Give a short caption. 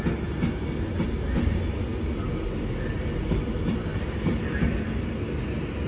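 Train rolling along the track: a steady rumble with irregular wheel clicks over the rail joints.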